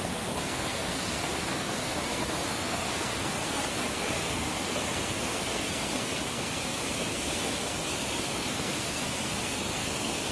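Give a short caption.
Steady rushing of river water pouring over a low weir's curved crest and churning white in the pool below.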